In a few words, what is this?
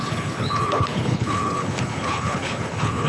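dog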